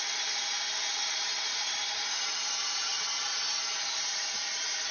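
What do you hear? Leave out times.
Air-driven venturi vacuum coolant-refill tool hissing steadily as shop compressed air rushes through it, pulling a vacuum on the truck's cooling system ahead of a vacuum refill.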